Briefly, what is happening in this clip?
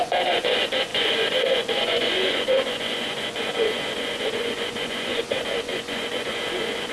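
Electric hair clippers running steadily against a customer's head during a haircut, with irregular small clicks and background voices.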